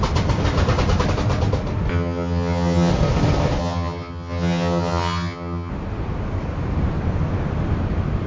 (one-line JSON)
{"title": "sassnitz: fischereihafen - the city, the country & me: fishing harbour", "date": "2010-10-05 18:11:00", "description": "ship rubbing against a fender (in this case a truck tyre)\nthe city, the country & me: october 5, 2010", "latitude": "54.51", "longitude": "13.65", "altitude": "4", "timezone": "Europe/Berlin"}